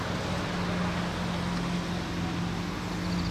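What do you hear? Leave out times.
Passenger cars driving slowly over a level crossing.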